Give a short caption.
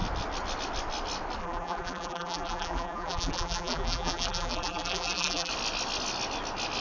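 Goldfinches twittering.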